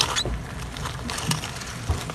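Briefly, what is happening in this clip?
African soft-furred rats moving about in shredded-newspaper nest bedding.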